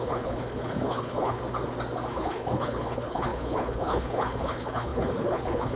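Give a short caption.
Aquarium water bubbling and gurgling steadily, with dense small splashing crackles, over a low steady hum.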